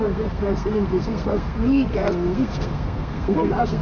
munich - bookstreet
bookseller, street, munich, yellowpress, coins